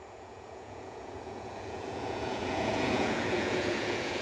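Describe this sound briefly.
Freight train of tank wagons hauled by an EU07 electric locomotive passing close by, its wheels clattering over the rail joints.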